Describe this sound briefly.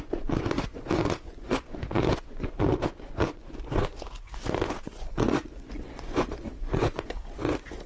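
Close-miked crunching and chewing of mouthfuls of frozen shaved ice: a dense, continuous crackle of ice crystals breaking between the teeth.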